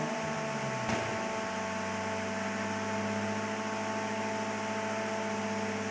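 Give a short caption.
Nissan R32 Skyline GTS-t's RB20DET turbocharged straight-six running on a rolling road.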